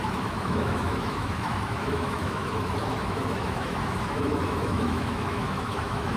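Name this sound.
swimming pool water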